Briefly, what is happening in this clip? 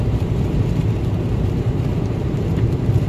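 Steady low drone of a vehicle driving at highway speed on wet pavement, heard from inside the cabin: engine and tyre noise.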